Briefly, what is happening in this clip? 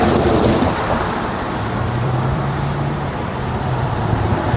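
A diesel locomotive's engine running as a slow train approaches.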